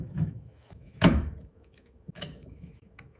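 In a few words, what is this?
power drill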